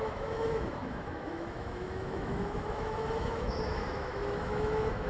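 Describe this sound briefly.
Electric go-kart's motor whining over the low rumble of the kart rolling on a concrete track, heard from on board.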